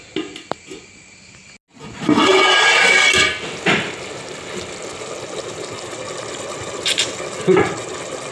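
Pork boiling in an aluminium pot: a loud rush of sloshing liquid about one and a half seconds in, then a steady bubbling boil, with two sharp knocks near the end.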